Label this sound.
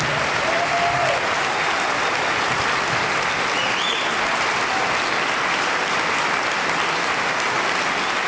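applause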